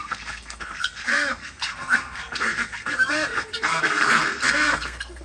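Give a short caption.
Domestic geese honking and ducks quacking in loud bouts of calls.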